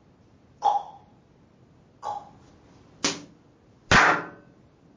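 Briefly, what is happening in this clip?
Single hand claps sounding out the rooms' echo: three short claps in a bedroom.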